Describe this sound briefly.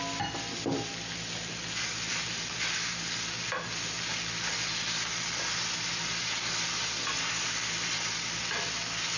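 New York strip steaks frying in a hot oiled pan with garlic and collard greens, sizzling steadily. Occasional clicks of metal tongs against the pan as the steaks are turned.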